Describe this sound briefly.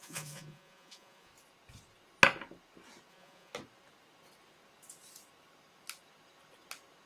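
Handling noises at a worktable.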